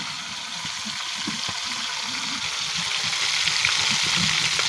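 Small catfish deep-frying in a pan of hot oil: a steady, dense sizzle of bubbling oil, growing a little louder toward the end.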